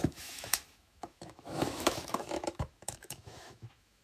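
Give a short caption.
Cardboard booster box of Prizm Monopoly trading cards being handled and turned over: scraping, rustling and tapping of the cardboard in short spells.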